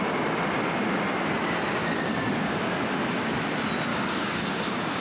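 McDonnell Douglas MD-11F freighter's three jet engines running with a dense, steady rush of noise as the plane rolls out on the runway after touchdown. A faint whine slowly falls in pitch and the noise eases off a little.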